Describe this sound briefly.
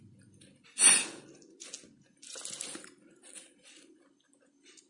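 Short crunchy rustling bursts from baby hamsters moving through and nibbling loose seed mix in a clear bowl.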